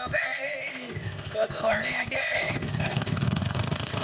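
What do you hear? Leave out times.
Honda CRF150's single-cylinder four-stroke engine idling steadily, with a man talking over it.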